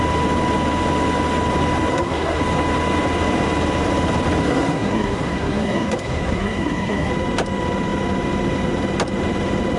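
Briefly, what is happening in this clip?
Helicopter cabin noise.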